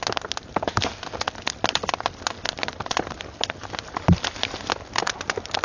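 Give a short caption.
Wood campfire crackling.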